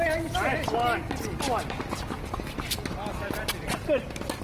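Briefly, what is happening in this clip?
Tennis balls struck by rackets and bouncing on a hard court in a practice rally: sharp pops at irregular intervals, a few much louder than the rest.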